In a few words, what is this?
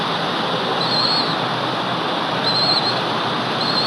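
eaglet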